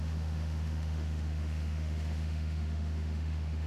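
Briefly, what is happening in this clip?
Volvo EC35C mini excavator's diesel engine running steadily, driving a RUT hydraulic brush mower head working through brush. A constant low hum with no break or change in pitch.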